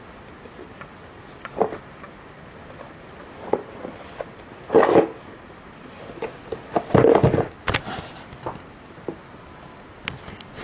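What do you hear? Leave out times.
Hard clear plastic retail packaging being handled and turned in the hands, making irregular clicks, taps and rustles.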